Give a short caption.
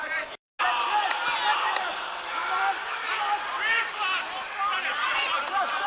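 Indistinct men's voices of footballers and spectators shouting and calling over one another.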